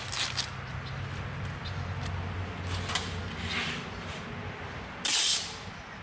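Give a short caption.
Masking tape being torn and pulled off the roll.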